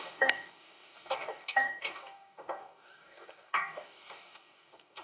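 Metal clinks and taps of tools and bolts against the brake caliper and its slider hardware, about half a dozen separate knocks, several with a short metallic ring.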